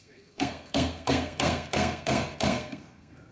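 Rubber mallet striking a rusty steel belt pulley: about seven quick blows, roughly three a second, then a pause of over a second before the blows start again at the end.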